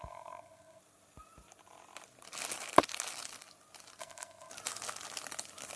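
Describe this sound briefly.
Clear plastic packaging bag crinkling as a watch is pulled out and handled.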